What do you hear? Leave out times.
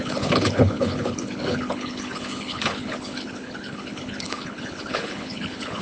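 Seawater trickling and dripping off a wet fishing longline as it is hauled hand over hand into a small boat.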